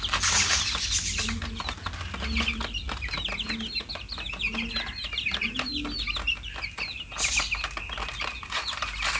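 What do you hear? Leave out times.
A flock of 23-day-old chicks cheeping continuously in rapid high peeps while feeding, with many quick clicks of beaks pecking at grain in the feed pan.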